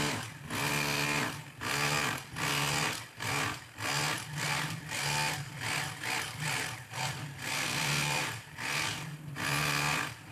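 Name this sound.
power tool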